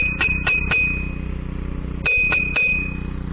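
An iron horseshoe knocked against a steel fence post: a quick run of about five ringing metal clanks, then three more about two seconds in, each leaving a high ringing note. A walk-behind tractor's engine runs steadily in the background.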